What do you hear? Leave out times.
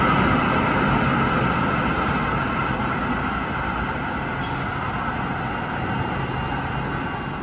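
LA Metro light rail train running in an underground station.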